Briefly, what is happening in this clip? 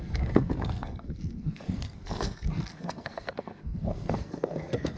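Irregular knocks, scrapes and rubbing as a stringer rope is handled over an inflatable boat's side tube, over a low rumble of wind on the microphone.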